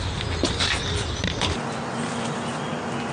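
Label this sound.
footsteps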